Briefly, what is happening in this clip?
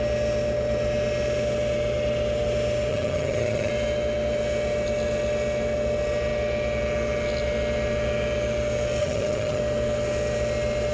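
Tool and cutter grinder running steadily, a constant whine over a low hum, as its dish wheel touches up the teeth of a horizontal-mill cutter on its arbor. A few faint ticks come through the steady sound.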